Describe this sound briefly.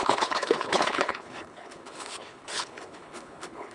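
Hands handling things on a workbench.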